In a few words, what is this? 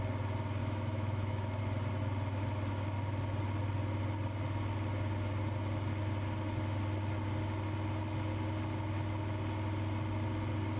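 airplane engine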